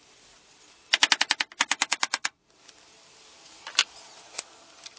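A hand tool rapping quickly against the window frame: two short runs of about seven sharp taps each, some ten a second, starting about a second in. About a second and a half later comes a single sharp click.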